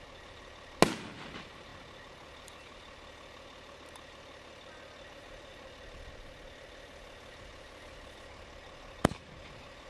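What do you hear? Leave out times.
Fireworks.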